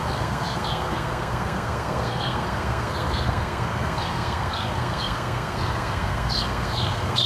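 Small birds chirping over and over, short high chirps two or three a second, above a steady outdoor background hum. A louder low rumbling noise starts near the end.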